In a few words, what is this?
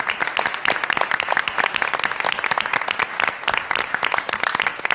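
applause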